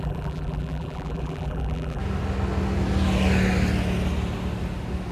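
A motor vehicle passing on the road: a steady engine hum that swells to a peak about three seconds in, then fades away.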